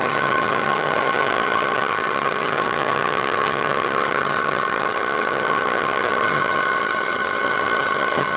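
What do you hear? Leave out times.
Lodge & Shipley metal lathe running under a cut as the tool turns down the diameter of a round workpiece. It runs steadily, with a whine of several held tones over the machining noise.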